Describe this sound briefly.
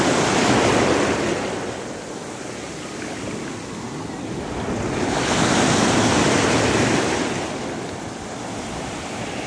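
Small sea waves breaking and washing over a pebble beach.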